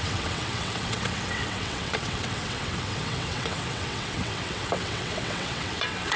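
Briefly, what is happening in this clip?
Chicken pieces sizzling steadily as they fry in a large metal pot, with scattered light ticks and pops.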